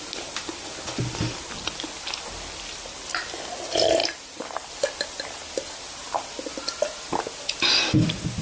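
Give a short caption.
Close-miked mouth sounds of eating: chewing, wet clicks and lip smacks as fingers are licked, and swallowing while drinking water from a glass.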